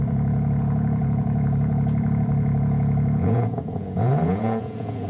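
BMW M4's twin-turbo 3.0-litre inline-six revved through a straight-piped exhaust: high-flow cats, rear muffler deleted, active exhaust flaps fully open. The revs are held steady for about three and a half seconds, then let off with quick rises and falls in pitch, settling to a lower steady note near the end.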